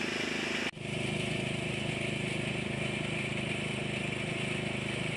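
Small motorized rice thresher running steadily, its engine and spinning drum giving an even hum, with a hiss as rice stalks are fed against the drum. The sound drops out for an instant about half a second in, then carries on.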